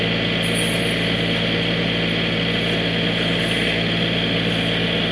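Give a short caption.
John Deere 3032E compact tractor's three-cylinder diesel engine running at a steady speed.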